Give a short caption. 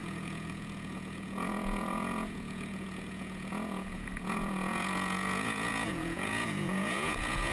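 Yamaha sport quad's single-cylinder four-stroke engine revving up and down through the gears at racing speed.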